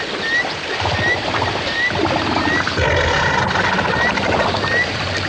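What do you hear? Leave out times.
African elephants bathing in a waterhole.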